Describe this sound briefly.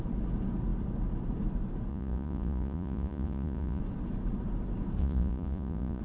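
Car driving along a road.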